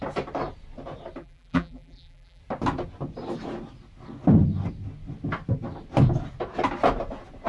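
Tools and containers being moved and set down on metal van shelving: an irregular run of knocks and clatters, with one heavy thud about halfway through.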